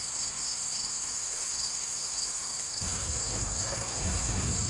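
Insects trilling steadily in a high, unbroken buzz, with a faster pulsed chirping over it for the first few seconds. A low rumble joins about three seconds in.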